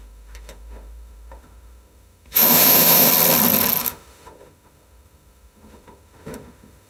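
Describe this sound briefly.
Fastening caster bolts on a steel tool cart: scattered small clicks and knocks of a hand ratchet and tools.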